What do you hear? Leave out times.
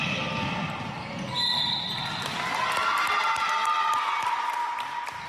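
Basketball game sounds in an echoing gymnasium.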